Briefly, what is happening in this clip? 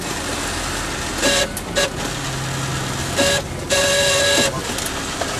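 Canon iR5000 photocopier's automatic document feeder running as it pulls sheets through.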